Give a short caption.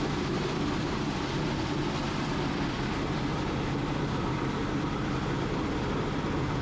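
Small gas-powered straw bedding chopper running steadily, its engine and chopping rotor humming continuously.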